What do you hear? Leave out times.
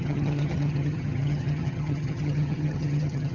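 A small boat's engine running steadily at cruising speed, a constant low drone, under the hiss of water and wind.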